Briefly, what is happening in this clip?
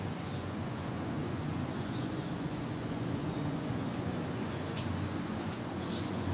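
A steady, high-pitched chorus of insects trilling without a break, with a few faint clicks over it.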